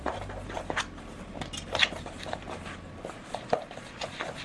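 Bagel dough of flour and Greek yogurt being stirred together in a bowl, with irregular soft clicks and scrapes of the mixing against the bowl.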